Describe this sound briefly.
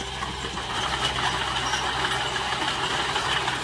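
Small crawler bulldozer's diesel engine running steadily as it pushes soil, mixed with a dump truck's engine.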